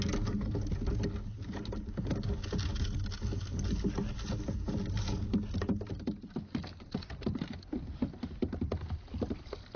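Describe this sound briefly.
Water lapping and splashing against the plastic hull of a Hobie fishing kayak.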